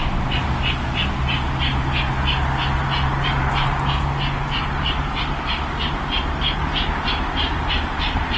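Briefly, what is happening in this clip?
Exhaust beats of a distant Pacific steam locomotive working hard.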